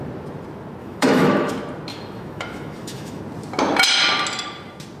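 Two sharp metal impacts from a hammer, about two and a half seconds apart, the second followed by a brief metallic ringing, with a few light clinks between them.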